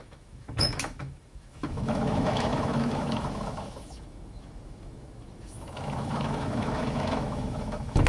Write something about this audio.
Sound effects > Objects / House appliances
French doors unlock open close
French doors unlock, open and close. Recorded with Zoom H1.
opening, door, sliding, closing, french-door, open, unock, Dare2025-06A, close